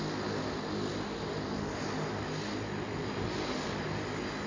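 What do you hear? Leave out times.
De Havilland Canada Dash 8-300 turboprop taxiing, its two Pratt & Whitney Canada PW123 engines and four-bladed propellers running at low taxi power.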